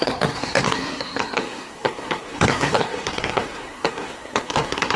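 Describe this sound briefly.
Aerial fireworks display.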